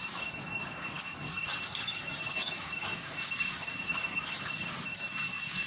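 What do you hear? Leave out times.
Insects droning in a steady, high-pitched chorus that does not change, with faint rustles of dry leaves.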